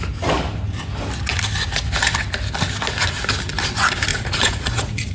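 Cardboard packaging of a 1:64 diecast toy jeep being handled: the inner tray slid out of its window box and the small metal car worked loose from it, with light scraping, rustles and irregular small clicks.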